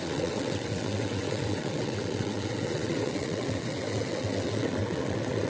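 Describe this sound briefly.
Steady, loud rushing of water spilling over a small weir into a narrow irrigation ditch.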